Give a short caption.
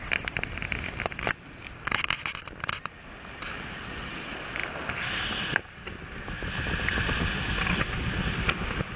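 Wind rushing over the microphone under a tandem parachute spiralling down, the airflow noise swelling and easing in long surges as the canopy turns, with a few brief clicks.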